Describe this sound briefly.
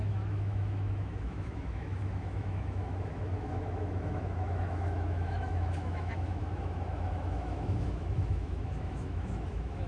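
Interior of a Kinkisharyo P3010 light rail car running at speed: a steady, loud low rumble from the wheels and running gear.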